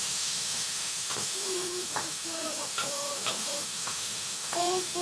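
Bottle gourd strips and shrimp sizzling in a hot pan as a wooden spatula stirs them: a steady frying hiss. Several short pitched sounds come in from about a second in.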